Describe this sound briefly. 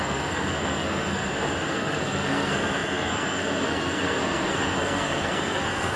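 ThyssenKrupp TIME machine-room-less traction elevator heard from inside the cab as the car travels upward.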